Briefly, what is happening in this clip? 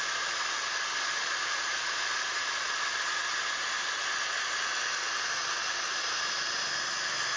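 Cordless drill running steadily with a mixing rod chucked in it, stirring polyester flow coat, tint and talc in a plastic bucket.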